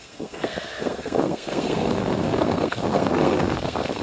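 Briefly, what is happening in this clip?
Wind buffeting an open-air camera microphone: a loud, uneven rumble that rises and falls in gusts.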